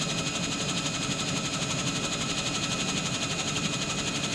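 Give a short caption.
Bell 47 helicopter in flight, heard from on board: a loud, steady, rapid mechanical chatter from the piston engine and rotor, with steady high-pitched tones over it.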